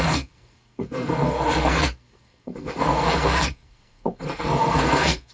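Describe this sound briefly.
Hand plane taking repeated shaving strokes along the edge of a board, trimming the edging flush with the thin cherry-veneer plywood.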